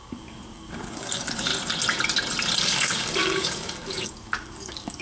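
Water poured from a glass carafe splashing through the lid grid into the top water reservoir of a Bunn Speed Brew coffee maker. It starts about half a second in and eases briefly near the end before picking up again.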